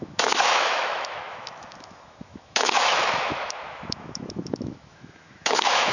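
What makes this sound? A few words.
pistol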